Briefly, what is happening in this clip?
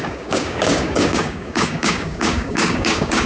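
Fireworks going off in quick succession.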